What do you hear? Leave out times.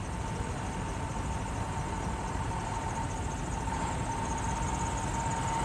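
The 2008 International 7600 dump truck's diesel engine idling steadily: a low rumble with a thin, steady whine above it.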